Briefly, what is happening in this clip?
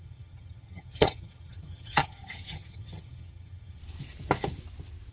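Artificial flower stems being handled and pushed into a small vase: a few sharp clicks and faint rustles, over a low steady hum.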